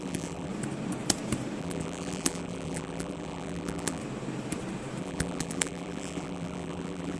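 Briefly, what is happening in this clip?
Steady low room hum with scattered sharp clicks and taps at irregular moments, about a dozen in all.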